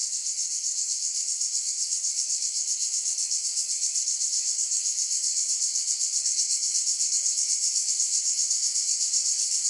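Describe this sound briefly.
Cicadas buzzing in a steady, high-pitched chorus that fades in slowly from near silence and keeps growing louder.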